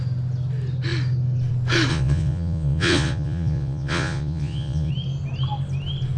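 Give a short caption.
Heavy, ragged breathing.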